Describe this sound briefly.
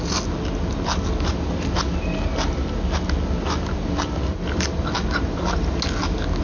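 Close-miked chewing and mouth sounds of someone eating braised pork humba and rice by hand, with many short sharp clicks and smacks scattered throughout over a steady low hum.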